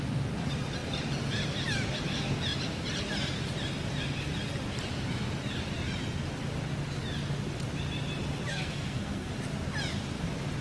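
Outdoor ambience: many short, high chirps, each falling quickly in pitch, come and go throughout, over a steady low hum and background noise.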